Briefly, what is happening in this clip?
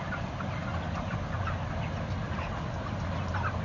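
A large flock of 35-day-old broiler chickens clucking and chirping continuously over the steady low hum of the barn's big exhaust fans.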